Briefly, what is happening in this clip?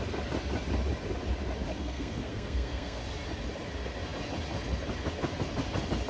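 Heavy freight train rolling past at speed: a steady low rumble of cars and wheels on the rails.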